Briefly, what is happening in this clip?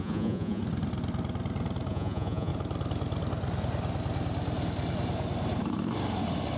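Harley-Davidson Road Glide Custom's 103 cubic-inch V-twin engine idling steadily through its factory exhaust.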